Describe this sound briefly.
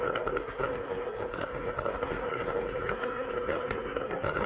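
Ride noise picked up by a handlebar-mounted action camera: a muffled, steady rush with continual rattling from the mount and two steady hums underneath.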